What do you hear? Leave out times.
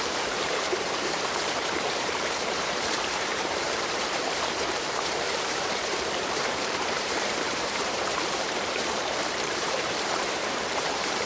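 Steady sound of running, splashing water.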